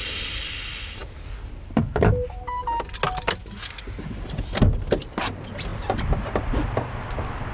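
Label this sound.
car door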